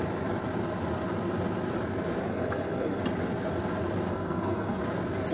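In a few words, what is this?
kitchen noise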